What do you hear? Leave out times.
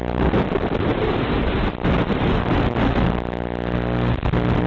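FPV quadcopter's brushless motors and propellers heard through its onboard camera microphone over the analog video link: a loud buzzing whine whose pitch rises and falls as the throttle changes, over steady hiss.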